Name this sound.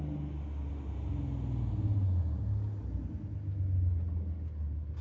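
car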